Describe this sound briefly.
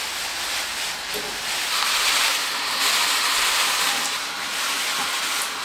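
Water spraying from a hand-held hose nozzle onto potted trees and their mulch.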